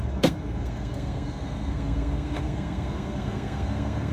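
Diesel engine of a Hino semi-tractor running steadily under way, a low drone heard from inside the cab. A single sharp click about half a second in, and a fainter one a couple of seconds later.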